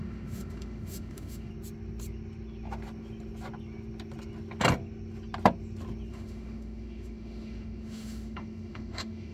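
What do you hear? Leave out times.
Metal hardware being handled while a bolt is fitted by hand into an ATV winch mount: scattered light clicks and clinks.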